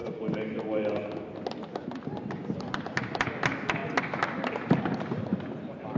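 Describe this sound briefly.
Audience clapping.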